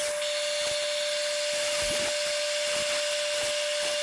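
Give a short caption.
Dust-collection vacuum running with a steady whine.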